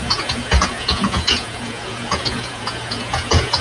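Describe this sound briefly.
Typing on a computer keyboard: irregular clicking keystrokes in short bursts, a few taps louder than the rest.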